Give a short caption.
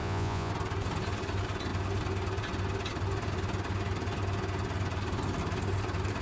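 David Brown 990 tractor's diesel engine running steadily.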